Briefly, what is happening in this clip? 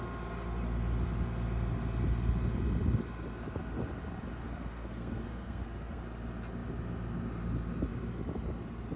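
Kubota L3901 compact tractor's three-cylinder diesel engine running at a steady speed.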